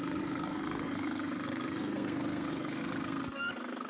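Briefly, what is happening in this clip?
Motorcycle engine running steadily.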